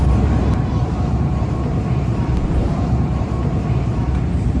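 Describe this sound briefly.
Steady low rumble of supermarket background noise along a row of freezer cases.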